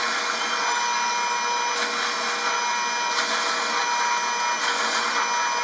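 Benchtop drill press motor running while the bit bores into a wooden shelf board, a steady whir with a faint high tone. It cuts off with a click near the end.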